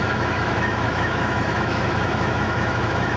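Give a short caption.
John Deere combine harvesting soybeans: the diesel engine and threshing machinery run with a steady drone and a constant hum.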